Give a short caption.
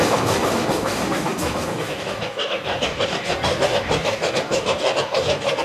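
Miniature park-railway steam train running, with fast, even clickety-clack from its wheels and a steady tone underneath.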